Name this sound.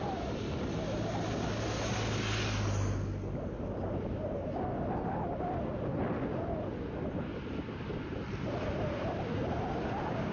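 bicycle race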